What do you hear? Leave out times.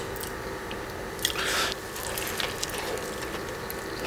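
Close-miked biting and chewing of a Chick-fil-A Spicy Deluxe fried chicken sandwich: crisp crunches from the breading and wet mouth sounds, with scattered sharp crackles. A faint steady hum runs underneath.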